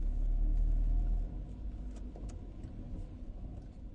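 Low rumble of a car driving on a wet road, heard from inside the cabin. It is heavier for the first second and a half, then eases, with a couple of faint ticks near the middle.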